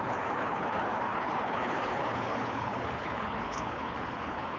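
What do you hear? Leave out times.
Road traffic.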